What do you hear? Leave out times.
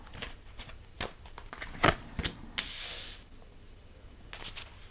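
Tarot cards being handled and laid down one by one: a run of sharp card snaps and flicks.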